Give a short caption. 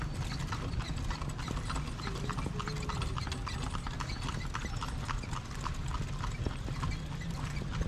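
A kalesa horse's hooves clip-clopping at a steady pace on the street, pulling the carriage, over a steady low rumble.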